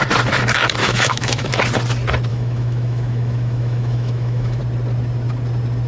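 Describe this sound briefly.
Plastic packaging crinkling and rustling, with many small sharp clicks, as bracelets go into a small plastic bag and a pink bubble mailer is handled and pressed flat.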